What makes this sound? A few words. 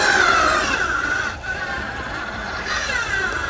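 RC model motor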